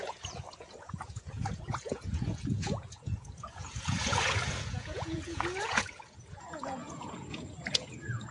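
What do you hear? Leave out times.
Shallow river water splashing and trickling as hands grope through mud and water-hyacinth roots for fish, in irregular short splashes.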